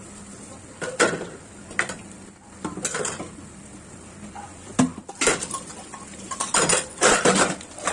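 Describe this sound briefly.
A metal knife clinking and scraping against a nonstick frying pan as bread slices are turned over, over a steady sizzle of the bread frying in oil.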